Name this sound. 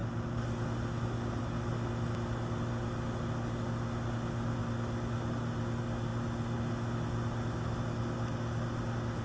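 motor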